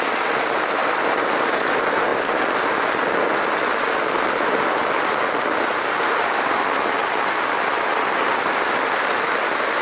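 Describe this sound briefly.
Monsoon rain falling steadily as an even hiss of rain on surfaces.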